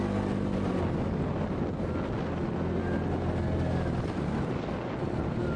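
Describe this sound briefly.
Arctic Cat Wildcat 1000 side-by-side's V-twin engine running under way, heard from the cab.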